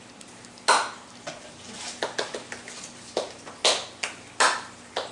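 Hands clapping in an uneven, arrhythmic string: one sharp clap about a second in, then claps coming thicker and faster. It is an attempt to clap out a tune, with no rhythm to it at all, just chaotic clapping.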